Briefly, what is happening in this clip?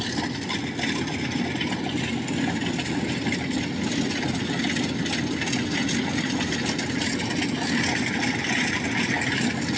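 Tracked rice combine harvester's engine and machinery running steadily as it works through soft, muddy paddy.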